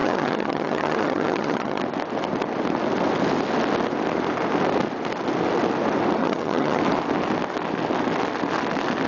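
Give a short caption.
Massed firecrackers and fireworks going off all over a city, merging into one steady, dense crackling din in which no single bang stands out.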